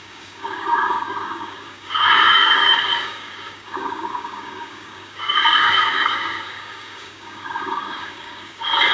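A man breathing faintly and slowly through three cycles, each a short, soft breath followed by a longer, louder one, paced to a yoga leg-raising exercise.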